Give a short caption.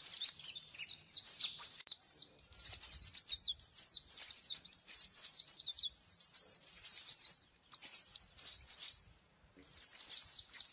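A noisy flock of white-eyes (pleci) chattering.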